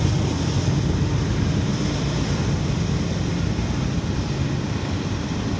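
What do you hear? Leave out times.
Freight train of covered hopper cars rolling past, a steady rumble and clatter of wheels on the rails.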